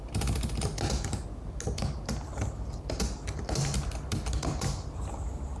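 Typing on a computer keyboard: quick, irregular keystrokes with short pauses, one key press louder about three and a half seconds in.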